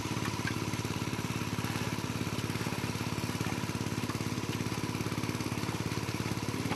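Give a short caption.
An engine running steadily at an even speed, a fast regular throb that doesn't change.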